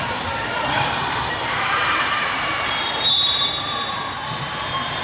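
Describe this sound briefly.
Volleyball game sounds in a gym: a ball bouncing on the court, with short high squeaks over a steady background of crowd voices.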